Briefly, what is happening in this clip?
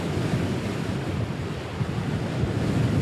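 Ocean waves and wind: a steady rushing wash with no distinct events.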